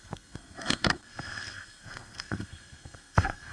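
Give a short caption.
Scattered sharp knocks and clicks.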